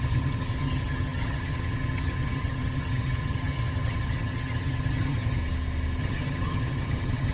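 Steady low hum and rumble of a car idling, heard from inside the cabin, with a few faint rustles of a cardboard box being handled near the start.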